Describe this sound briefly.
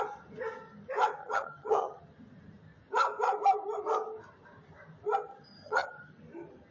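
Shelter kennel dogs barking: volleys of rapid barks with short pauses between them.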